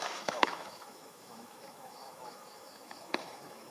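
A baseball smacks into a leather glove as it is caught near the start, followed by a couple of lighter knocks. Later a row of faint high chirps sounds, with two small clicks near the end.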